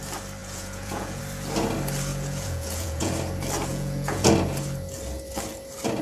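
Plastic spatula scraping and stirring a thick mix of raw mango pulp and jaggery around a non-stick kadhai, in irregular strokes over a faint sizzle. The mix is being kept moving so it does not stick and burn on the bottom as it cooks down into jam.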